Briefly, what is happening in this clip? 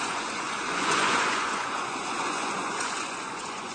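Ocean surf: waves washing in.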